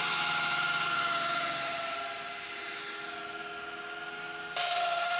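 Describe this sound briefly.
Blade 130X electric RC helicopters flying, their motors and rotors giving a high, steady whine like a small drill.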